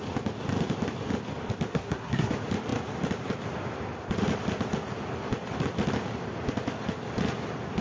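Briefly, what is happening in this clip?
Kerala vedikkettu fireworks going off in a dense, unbroken barrage, bangs following one another too fast to count.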